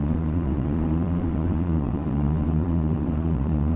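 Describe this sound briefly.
Steady low cabin drone of a Boeing 737-800 in flight: engine and airflow noise heard from a passenger seat, even and unchanging throughout.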